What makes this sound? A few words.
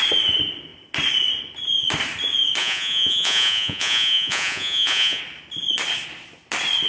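fireworks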